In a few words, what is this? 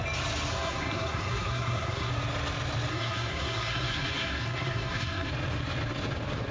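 freight train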